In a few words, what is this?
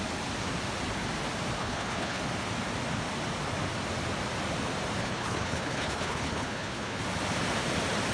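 waterfall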